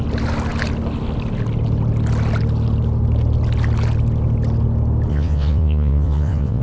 Tosny, France - Boat
A very long double boat is passing by on the Seine River. It's the Dauphin from Lafarge. It's an industrial boat pushing two enormous containers. It's transporting sand and gravels, coming from the nearby quarry.
21 September 2016, 16:00